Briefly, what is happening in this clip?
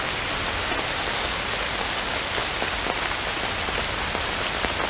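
Steady rainfall: an even hiss of rain with scattered individual drops ticking now and then.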